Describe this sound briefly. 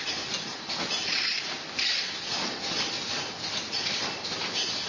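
Automatic biscuit cartoning machine running: its chain conveyors and box-handling mechanisms clatter with a dense stream of rapid metallic clicks and knocks over a steady hiss.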